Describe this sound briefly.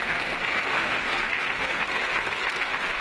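Large concert-hall audience applauding, a steady, dense clapping that holds at an even level.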